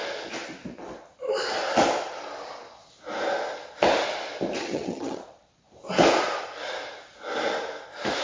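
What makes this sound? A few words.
breathing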